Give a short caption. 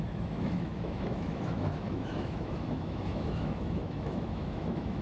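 Running noise heard from inside a 115 series electric train's carriage at speed: a steady rumble of wheels on rail.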